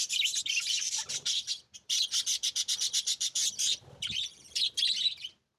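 Budgerigars in a clay-pot nest box chirping loudly and high-pitched, breaking about one and a half seconds in into a fast, even run of about ten chirps a second that lasts nearly two seconds.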